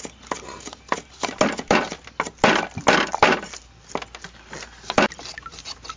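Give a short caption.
Kitchen knives and cleavers knocking and chopping on wooden chopping blocks and clinking on a plate.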